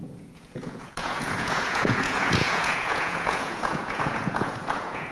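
Audience applauding: the clapping starts about half a second in and slowly dies away near the end. A single sharp knock stands out about one and a half seconds in.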